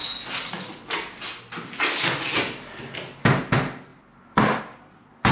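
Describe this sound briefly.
Knocks and taps on a UPVC bay window frame as its trim is fitted.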